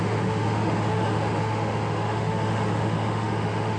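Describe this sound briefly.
Fortschritt ZT 303 tractor's four-cylinder diesel engine running steadily as the tractor drives across a field, heard from inside the cab: a low steady drone with a faint steady whine on top.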